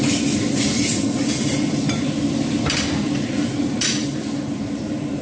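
Kitchen utensil scraping, with two sharp clinks about two and a half and three and a half seconds in, over a steady low hum.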